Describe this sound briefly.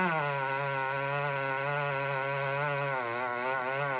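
McCulloch SP81 two-stroke chainsaw at full throttle sawing through a big log, its engine note wavering under the load of the cut.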